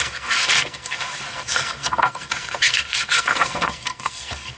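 Paperback picture book being opened and its pages turned by hand: a series of paper rustles and swishes.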